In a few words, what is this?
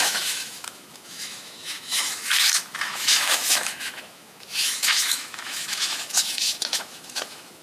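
paper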